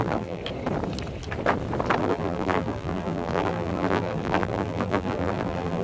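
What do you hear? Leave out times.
Wind rushing over the microphone of a mountain bike descending rocky singletrack, with tyre noise and frequent sharp clicks and knocks as the bike rattles over the rough trail.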